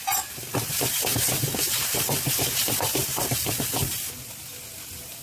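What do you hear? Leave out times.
Chopped onions and curry leaves sizzling in oil in a metal pan.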